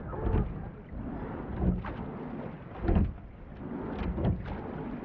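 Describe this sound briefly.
Water and wind noise around a rowing eight at the camera's waterline mount.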